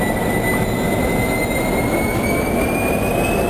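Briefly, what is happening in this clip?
Irish Rail 201 Class diesel-electric locomotive idling at a standstill: a steady engine rumble and hum, with a high whine that slowly rises and falls in pitch several times.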